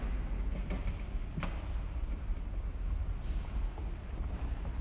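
Steady low rumble on the microphone, with a few faint knocks and clicks, the clearest about a second in.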